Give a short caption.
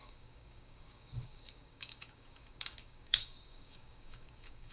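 Small metal parts of a Shimano Spirex 2500FG spinning reel's rotor and bale assembly clicking and tapping as they are unscrewed with a mini screwdriver and lifted off.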